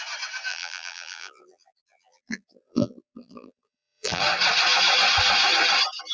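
Ford 429 Thunderjet V8 cranked on its starter in two bursts without catching: one fading out about one and a half seconds in, and a longer, louder one near the end. It is being cranked to fill a freshly installed Edelbrock VRS 4150 carburetor with fuel on its first start.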